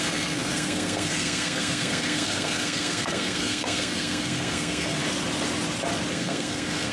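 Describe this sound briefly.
Sliced yellow squash with onions and celery sizzling in a cast iron skillet as a wooden spoon stirs them, a steady hiss with a few sharp knocks of the spoon against the pan.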